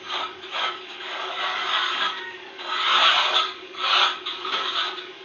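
Paint roller on a long handle rolled up and down a rough cement wall, a rasping rub with each stroke, the strokes coming in uneven swishes, some short and some long.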